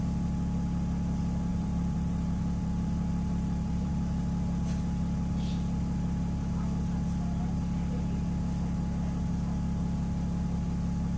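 Steady, even drone of a Wright Gemini 2 double-decker bus's diesel engine and running gear, heard from inside the passenger saloon.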